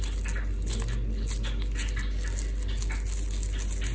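A steady low hum with faint, soft, irregular squishing as mashed potato is pressed around a cheese cube and rolled into a ball by hand.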